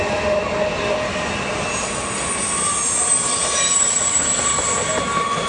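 Freight train's steel hopper cars rolling past on a curve, wheels rumbling over the rails with flange squeal. The squeal is a steady high tone that shifts higher about two seconds in.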